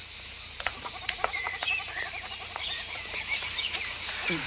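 Outdoor pond ambience: frogs croaking, birds chirping and a steady high insect drone. A short falling vocal sound comes near the end.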